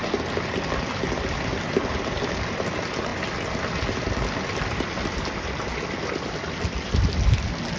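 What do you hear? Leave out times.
Steady rain falling on a garden path flooded with a shallow sheet of running stormwater and on the lawn beside it: a dense patter of drops hitting water, with a few dull low thumps.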